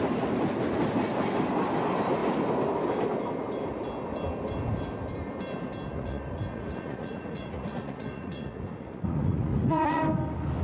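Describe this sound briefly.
Freight train rolling past, a steady rumble and rattle of freight cars on the rails.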